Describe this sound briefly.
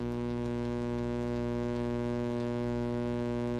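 Steady electrical buzzing hum made of several even tones, heard while the radio is keyed down in CW mode, sending a constant carrier to tune a magnetic loop antenna. A few faint clicks sound over it.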